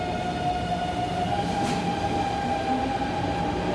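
Taipei Metro C321 train pulling out of an underground station: its traction motors whine in a steady tone that rises slightly about one and a half seconds in, over the rumble of steel wheels on rail, with a brief hiss about two seconds in.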